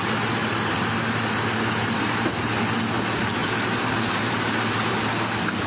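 Outboard motor running steadily at speed, with wind and water noise from the moving boat.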